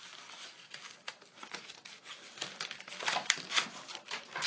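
Stiff plastic blister packaging crinkling and crackling as it is worked open, the crackles sparse at first and coming thick and fast in the second half.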